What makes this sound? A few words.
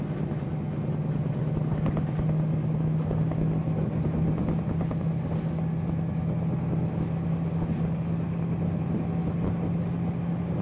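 bus engine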